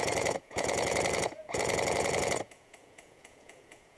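Airsoft electric rifle firing on full auto in three short bursts, each a fast, even rattle of shots, the last burst the longest. Faint scattered ticks follow near the end.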